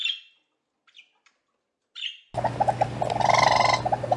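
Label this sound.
rabbit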